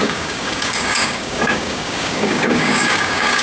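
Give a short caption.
Spiral auger bit in a hand brace boring into a softwood board. It starts with scattered clicks and creaks.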